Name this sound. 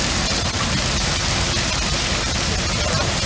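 fire hose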